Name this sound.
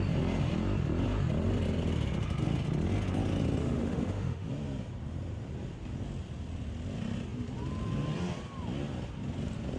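dirt bike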